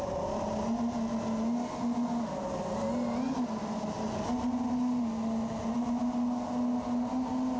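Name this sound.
model airplane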